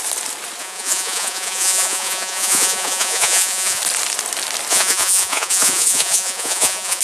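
Footsteps pushing through woodland undergrowth: irregular crackling and snapping of twigs and leaves underfoot, with rustling of brushed vegetation, busiest in the second half.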